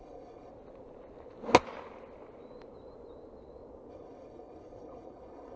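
A 7-iron striking a golf ball on a low punch shot: one sharp crack a little under two seconds in.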